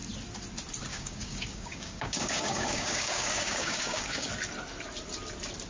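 Water splashing and sloshing in a plastic basin as a bird's wet feathers are rubbed off by hand. It starts suddenly about two seconds in and slowly dies down.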